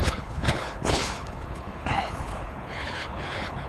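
A man breathing hard after bowling a fast delivery, with soft footsteps as he walks on artificial turf. A few breaths and steps come in the first second, then it settles quieter.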